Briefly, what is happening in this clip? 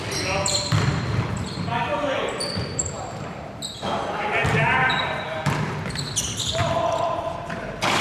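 Live basketball play in a reverberant gym: players' voices calling out indistinctly, sneakers squeaking in short high chirps on the hardwood floor, and the ball bouncing.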